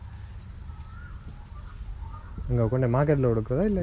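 Outdoor garden ambience: a steady high insect drone with a couple of faint short bird chirps over a low rumble. A man's voice starts talking about two-thirds of the way in.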